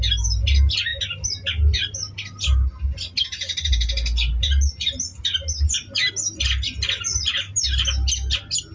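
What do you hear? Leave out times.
Caged long-tailed shrike singing nonstop: a rapid stream of varied, chattering high notes.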